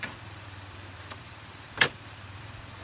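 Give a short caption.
A knife and a small jar of crushed garlic being handled at a table.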